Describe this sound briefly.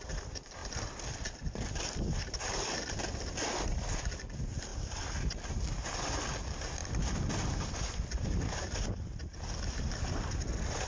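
Skis sliding and scraping over firm, wind-packed snow with wind buffeting the microphone; the hiss swells and eases in waves as the skier turns.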